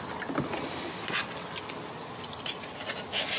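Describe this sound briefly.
Sanding sponge wet-sanding the grey-coated stamped-steel body of a 1940s Marx P-35 toy plane: a few light handling clicks.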